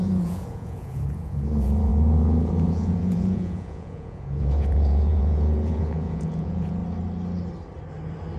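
Heavy truck's diesel engine accelerating away under load, pulling an empty lowbed trailer. The engine note pulls strongly, then dips briefly about every three to four seconds as it changes up through the gears.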